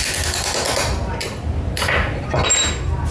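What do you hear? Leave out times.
Metal parts of an old electric chainsaw's gear housing being worked by hand with tools.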